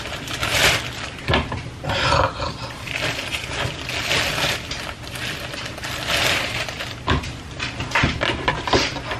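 Plastic bread bag crinkling and rustling as slices of bread are pulled out by a gloved hand, in uneven bursts, with a few sharp clicks and taps.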